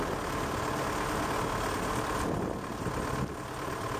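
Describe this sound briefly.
Stationary car and truck engines idling, a steady mechanical hum.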